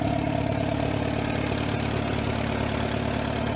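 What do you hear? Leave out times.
1955 Allis-Chalmers D270 tractor's four-cylinder spark-ignition engine idling steadily.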